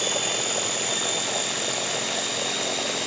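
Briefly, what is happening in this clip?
Ninja electric food chopper blending jalapeño cornbread batter.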